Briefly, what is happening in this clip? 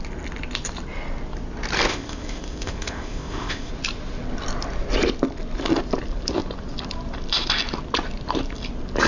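Close-up eating sounds of a whole shell-on prawn being bitten, crunched and chewed, in irregular clicks and crackles.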